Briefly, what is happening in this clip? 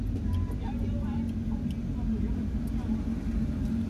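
Steady engine and road rumble heard from inside a car's cabin while driving through city traffic.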